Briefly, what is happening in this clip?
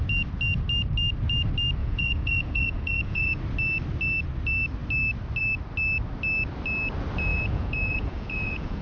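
Paragliding variometer giving its climb tone.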